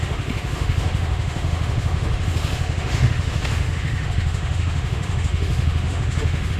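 Motorbike engine running steadily with a low, fast-pulsing rumble.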